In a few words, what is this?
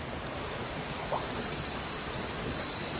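insect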